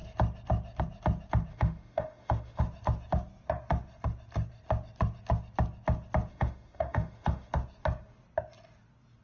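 Chef's knife chopping raw shrimp on a wooden cutting board: a steady rhythm of knife strikes, about four a second, stopping near the end.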